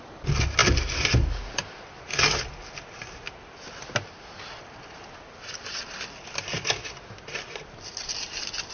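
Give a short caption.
Scraping and metal clatter of hands working at a small sheet-metal wood stove.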